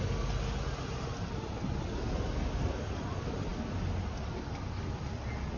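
Street ambience: a steady low rumble of traffic, with wind on the microphone.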